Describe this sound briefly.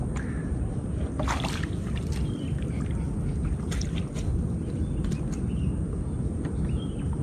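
Swamp water sloshing and splashing around a chest-deep wader as a landing net is swept and lifted through it, over a steady low rumble, with a few sharper splashes and drips.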